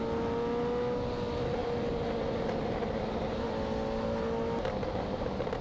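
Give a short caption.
Superbike engine pulling away, its pitch rising as it accelerates.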